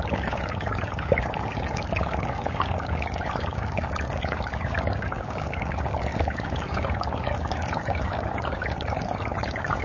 Walking Holme Stream
Stereo hydrophone recording of a small stream below Holme Moss summit.
Kirklees, UK, April 2011